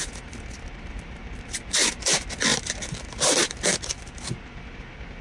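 Plastic packaging rustling and crinkling as a new Bluetooth speaker is pulled from its bag and its clear plastic wrap is peeled off, with several sharper crackles from about one and a half to three and a half seconds in.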